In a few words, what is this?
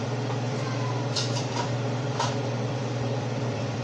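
exhaust fan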